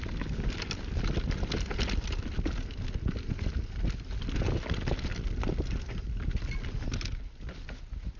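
Mountain bike riding over rough trail: a steady run of small knocks and rattles from tyres and bike over a low rumble of wind on the microphone.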